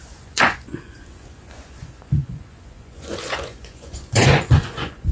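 Handling noise close to the microphone: a sharp click a little over half a second in, a soft rustle around three seconds in, then a louder knock followed by a few light taps near the end.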